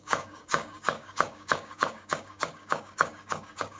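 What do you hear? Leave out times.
Green onions being sliced finely with a kitchen knife on a wooden cutting board.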